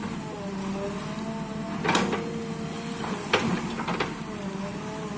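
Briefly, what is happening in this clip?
JCB backhoe loader's diesel engine running steadily while the backhoe arm swings and digs, its tone rising and falling with the hydraulic load. Sharp knocks come now and then.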